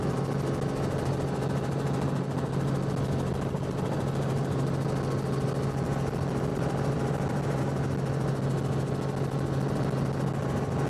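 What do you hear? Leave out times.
Helicopter in flight, heard from inside the cabin: a loud, steady drone with a strong low hum.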